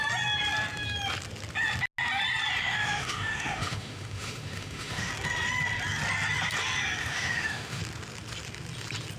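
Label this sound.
rooster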